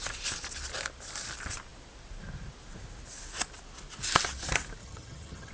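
Pages of an old book being turned by hand: paper rustling in two bouts, with a sharp click about four seconds in.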